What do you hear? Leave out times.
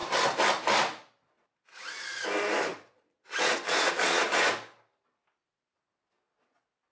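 Cordless drill driving screws into timber mezzanine joists: a few quick trigger blips.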